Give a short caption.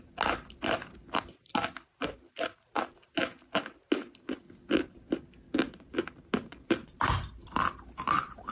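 Close-miked chewing and crunching of lumps of chalk.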